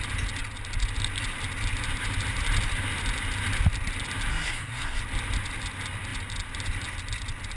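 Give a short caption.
Mountain bike ridden fast down a rocky, cobbled trail: wind buffeting the camera's microphone, with frequent knocks and rattles as the bike jolts over the stones.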